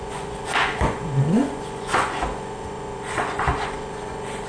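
Chef's knife cutting through a cucumber and knocking on a plastic cutting board: about five separate sharp knocks at an unhurried, irregular pace.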